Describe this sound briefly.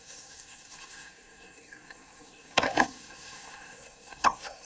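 A brass gas-stove burner being scrubbed by hand in a steel pot of liquid, with a few sharp clinks of metal on metal as it knocks against the pot.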